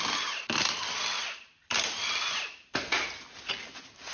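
Cordless impact wrench running in several bursts of about a second each, taking the lug nuts off a front wheel.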